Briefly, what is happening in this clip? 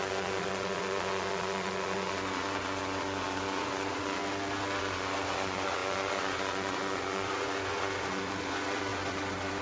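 Airboat's engine and air propeller running at cruising speed: a loud, steady drone with only small shifts in pitch.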